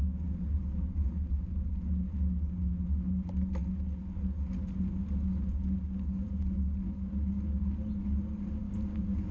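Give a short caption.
Steady low rumble of a vehicle travelling along a paved path, wind buffeting the camera's microphone, with a constant low hum underneath and a few faint clicks and knocks from the ride.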